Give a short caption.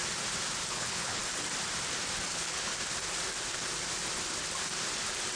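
Heavy rain falling with a steady hiss.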